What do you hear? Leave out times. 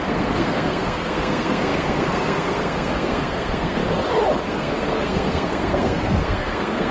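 Ocean surf breaking and washing on a rocky shore in a heavy swell, with wind buffeting the microphone.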